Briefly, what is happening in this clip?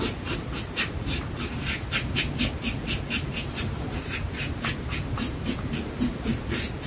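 Double-edge safety razor (Dublin Shaving Co. razor with a Treet platinum blade) cutting lathered stubble on the upper lip and chin.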